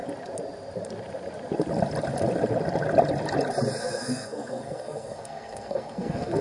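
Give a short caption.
Scuba diver breathing through a demand regulator underwater: a short hiss on each inhale.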